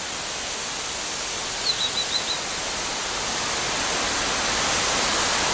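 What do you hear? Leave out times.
Forest ambience.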